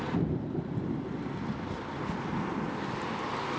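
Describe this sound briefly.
Thunder rumbling continuously from a nearby thunderstorm.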